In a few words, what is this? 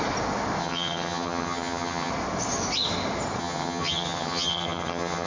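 bird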